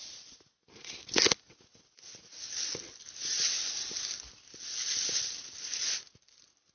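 Rustling, crinkling noise in five drawn-out bursts, mostly high hiss, with one sharp crackle about a second in.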